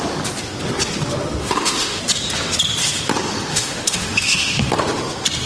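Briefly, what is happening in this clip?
Tennis rally.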